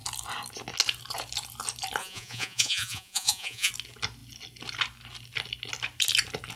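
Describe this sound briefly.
Crunching and chewing of a fried cheese ball's crisp crust, bite after bite, in clusters of crackling.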